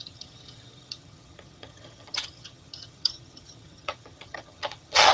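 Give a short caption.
Small hard plastic parts of a portable LCD TV and its accessories being handled and fitted: irregular clicks, snaps and light rattles.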